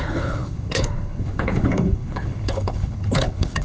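Metal clicks and clinks of a socket wrench on 19 mm wheel lug nuts as they are broken loose, a handful of sharp clicks at irregular intervals.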